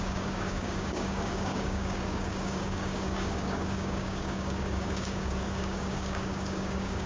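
Rain falling onto a wet wooden deck, a steady patter with scattered single drops ticking into the puddles on the boards; one drop lands louder about a second in. A steady low hum runs underneath.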